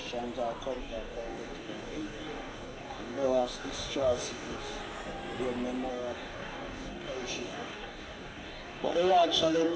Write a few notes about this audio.
A boy from Gambia listens to a Jamaican pentecostal preacher on his boombox